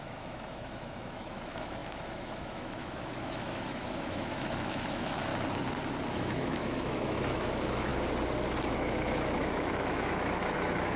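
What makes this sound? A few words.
bus engine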